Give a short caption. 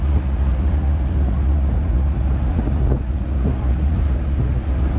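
Passenger ferry's engine drone, a steady low hum under a wash of water and air noise, with wind buffeting the microphone.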